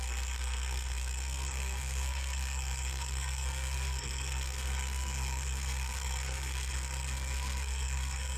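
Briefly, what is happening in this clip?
Small go-kart engine running steadily while the kart drives over snow.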